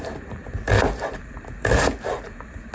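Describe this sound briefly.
Kitchen knife cutting through a peeled onion and knocking on a bamboo cutting board.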